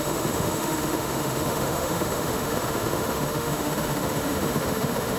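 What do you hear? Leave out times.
Kobalt air compressor with a cast-iron pump running steadily while filling its tank from empty.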